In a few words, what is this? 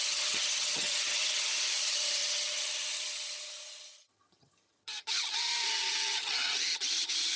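power tools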